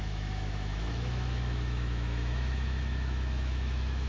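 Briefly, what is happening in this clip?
Jeep Cherokee XJ's engine running steadily at low revs.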